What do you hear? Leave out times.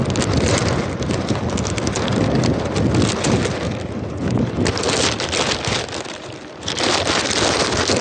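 Wind buffeting the microphone of a phone carried aloft on a kite.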